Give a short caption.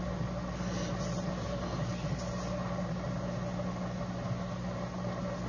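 A steady low hum, with a few faint rustles.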